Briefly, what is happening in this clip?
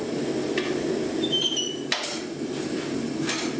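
A gas forge's burner runs with a steady rushing noise.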